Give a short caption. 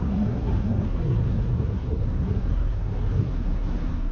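Suzuki Cappuccino's 657 cc turbocharged three-cylinder engine pulling hard on track, heard inside the cabin over a heavy rumble.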